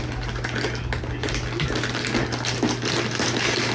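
Shiny foil wrapping paper crinkling and tearing as a child rips open a wrapped present, in quick irregular crackles that grow louder near the end.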